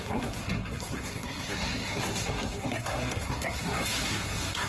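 A Cane Corso eating soft pasta and kibble from a stainless steel bowl: wet chewing with many small scattered clicks, over the light patter of drizzle.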